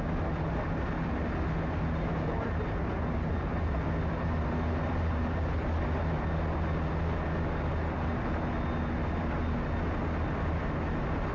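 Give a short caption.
Container ship engine-room machinery running: a loud, steady mechanical din with a low hum that strengthens and fades at times.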